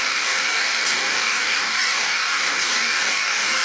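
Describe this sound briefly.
Water running and splashing while a man washes his hair.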